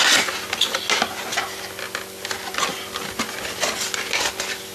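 A cardboard box being opened by hand, its flaps and the paper inside handled: scattered irregular clicks, taps and rustles.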